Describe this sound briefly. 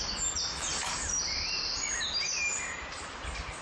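Flat paintbrush being worked over paper, laying tempera in strokes.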